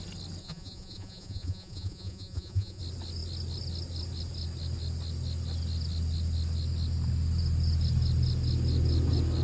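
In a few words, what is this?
insects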